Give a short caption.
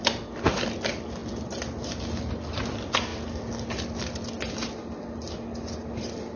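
Hand kneading soft, sticky refined-flour dough in a ceramic bowl.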